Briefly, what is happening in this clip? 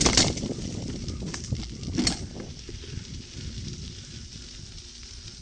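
Mountain bike riding over a bumpy dirt forest trail.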